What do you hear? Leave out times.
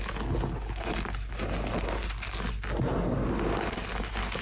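Soft pasted gym chalk being crushed and crumbled by gloved hands.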